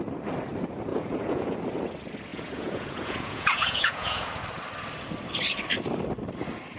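Wind buffeting the microphone over the steady noise of a vehicle on the road. There are two brief high-pitched sounds, about four and about six seconds in.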